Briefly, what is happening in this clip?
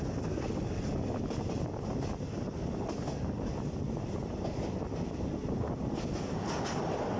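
Wheels of a Thai passenger train clattering over jointed rails, the clickety-clack of the wheels striking the rail joints along with a steady rolling rumble.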